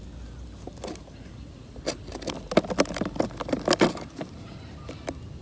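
Thin clear plastic cup clicking and crackling as a frog is put in and moves about inside it: a quick irregular run of sharp clicks and knocks, busiest in the middle.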